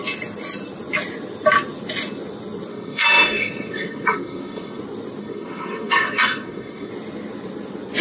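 Metal spatula knocking and scraping against a stainless steel saucepan while stirring whole spices in hot oil: a string of short light clinks, the loudest about three seconds in, and a couple more near the end.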